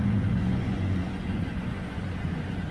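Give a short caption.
Buses' engines running as they drive past.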